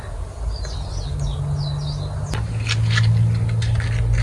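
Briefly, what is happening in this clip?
Scattered sharp clicks and light knocks as a coffee-wood fire is being lit, over a low steady rumble.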